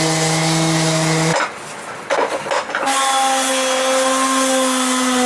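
TACKLIFE random orbital sander running on wood with a steady hum. About a second in it breaks off, a few sharp knocks follow, and it runs again at a higher pitch.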